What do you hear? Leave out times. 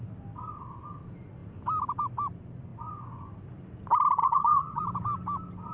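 Zebra dove (perkutut) cooing.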